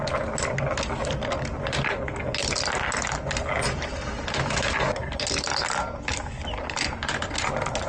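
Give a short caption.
17 mm glass marbles running through a wooden marble machine, clicking and rattling irregularly as they roll along wooden and wire tracks, knock against each other and drop through a pivoting lever arm.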